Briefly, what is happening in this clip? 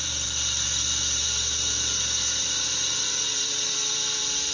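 5-axis CNC router's 12 kW water-cooled spindle running steadily as its tool mills a black granite block, with a high hiss of coolant water spray over the machine hum.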